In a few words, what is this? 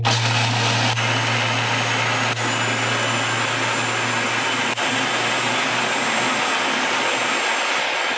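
food processor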